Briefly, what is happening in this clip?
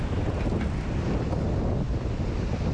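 Steady wind buffeting the microphone over the rush of water along the hull of a J/111 sailboat sailing at about 11 mph.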